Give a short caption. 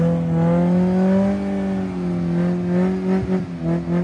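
Off-road 4x4's engine revving hard over and over, its pitch rising and dropping with quick throttle stabs.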